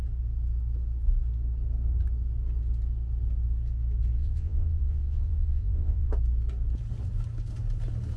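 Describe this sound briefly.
Steady low rumble inside the passenger car of a Kintetsu Hinotori electric express train, with a few faint light clicks.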